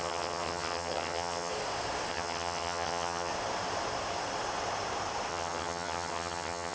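Air hissing steadily out of the open valve of a Seahawk inflatable boat as it is pressed flat to deflate it.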